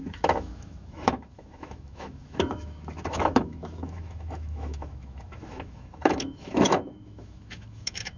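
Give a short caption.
Scattered metal clicks and knocks, about eight in all, as a new front strut assembly is held and worked up into its strut tower and its top nuts are handled.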